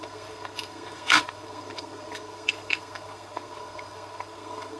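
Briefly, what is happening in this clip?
Scattered small clicks and taps of plastic and fingers as a radio-control receiver's circuit board is worked out of its plastic case, where something sticky holds it.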